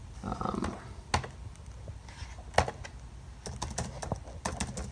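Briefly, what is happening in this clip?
Typing on a computer keyboard: irregular key clicks with pauses between runs of keystrokes, as numbers are entered.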